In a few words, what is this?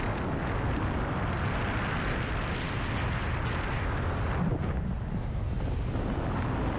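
wind noise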